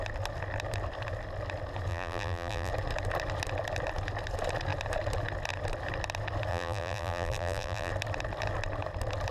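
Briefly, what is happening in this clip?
Mountain bike riding fast down a stony trail: a steady rumble of knobbly tyres over loose gravel, with constant small clicks and rattles from the bike.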